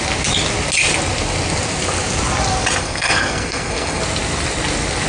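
Kadai chicken gently sizzling in the pan, faint and steady, with a few short sharp clinks of a spoon against the kadai, the clearest about a second in and just past three seconds.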